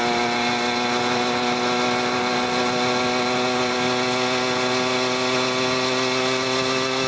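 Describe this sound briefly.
Small gasoline engine of a motorized bicycle running under way.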